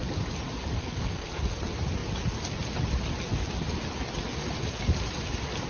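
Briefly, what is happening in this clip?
Thunderstorm: steady rain with rumbles of thunder now and then.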